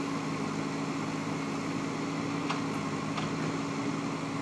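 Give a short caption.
JCB backhoe loader's diesel engine running steadily while the backhoe arm works, its pitch shifting slightly a few times.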